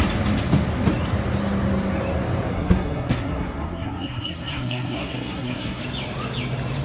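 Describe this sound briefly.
A double-deck electric suburban train running past on the tracks, its wheels clicking over the rail joints as the rumble fades away.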